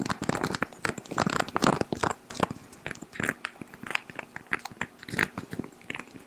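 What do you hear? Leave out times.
Long fingernails tapping and scratching on a glass perfume bottle held right against the microphone: dense, irregular crisp clicks with short scratchy strokes in between.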